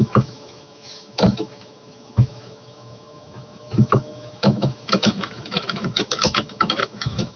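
Typing on a computer keyboard: a few scattered key clicks, then a quick, dense run of keystrokes from about three and a half seconds in.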